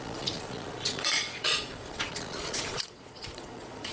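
A metal fork clinking and scraping against a plate while eating: two sharp clinks about one and a half seconds in, and one more near three seconds in, over a faint steady hum.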